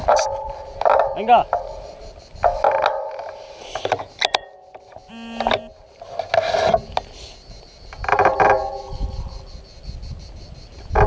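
Mountain bike rolling downhill on a gravel track: tyres crunching over loose stones and the bike rattling, with a fast freewheel ticking and short squealing tones that come and go.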